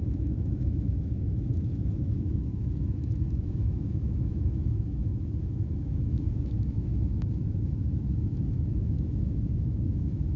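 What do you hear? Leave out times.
Airliner cabin noise: the steady, loud low rumble of jet engines and airflow heard from a window seat in flight.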